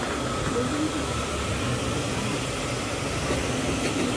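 Steady rumble of nearby street traffic mixed with market hubbub, with a short click near the end.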